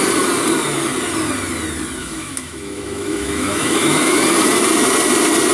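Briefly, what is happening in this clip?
Kenwood Chef stand mixer's 1400 W motor whirring with the balloon whisk spinning in an empty steel bowl as the speed dial is turned.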